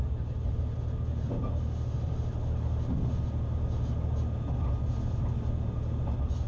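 Diesel railcar running along the track, heard from inside the car: a steady low rumble of engine and wheels, with a few faint knocks from the wheels over the rails.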